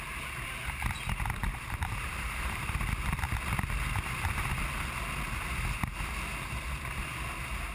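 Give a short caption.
A carrilana, an unpowered gravity kart, speeding downhill on asphalt: steady rushing wind and tyre rumble, with scattered knocks and clicks from the chassis over the road surface. There is no engine.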